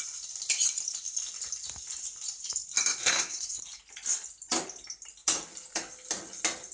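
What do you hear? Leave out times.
Chopped garlic sizzling in hot oil in a steel kadai, with a metal spatula scraping and stirring against the pan.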